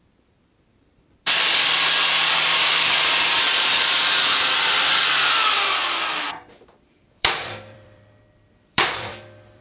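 Angle grinder with an abrasive disc working over a welded steel letter for about five seconds, then winding down as it is switched off. After it come two sharp, ringing metal clangs about a second and a half apart.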